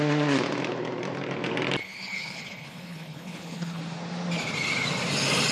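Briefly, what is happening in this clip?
Rally cars passing at speed on a gravel stage, engines at high revs with gravel and tyre noise.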